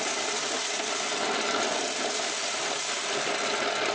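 Old MIO Standard corn sheller running steadily as it shells dried corn cobs, stripping the kernels.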